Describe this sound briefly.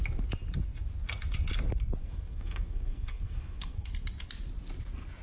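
Irregular metal clicks, clinks and scrapes of a Torx T-handle driver working the bolts of a motorcycle's rear footpeg and brake-pedal bracket, over a steady low rumble.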